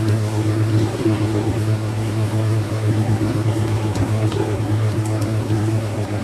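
Chicken box patties shallow-frying in hot oil in a pan: a steady sizzle with scattered small pops, over a low steady hum.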